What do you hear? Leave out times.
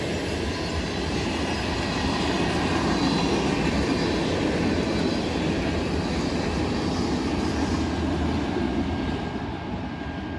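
BNSF freight train of covered hoppers and tank cars rolling past at close range: a steady rumble of steel wheels on rail with clickety-clack over the rail joints.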